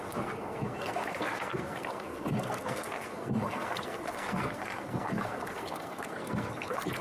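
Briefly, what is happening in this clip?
Small waves lapping against the hull of a floating amphibian plane, with irregular slaps and light knocks of water on the hull; the engine is off.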